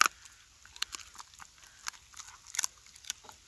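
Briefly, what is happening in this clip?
A dog chewing raw bones: wet, irregular gnawing with sharp crunches and cracks as its teeth work through the bone.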